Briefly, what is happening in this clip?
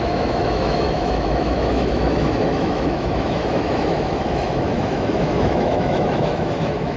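R160B Siemens subway train accelerating out of the station.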